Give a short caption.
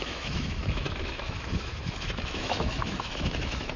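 Mountain bike riding a dirt singletrack: wind rushing over the camera microphone with tyre noise and frequent knocks and rattles from the bike over bumps.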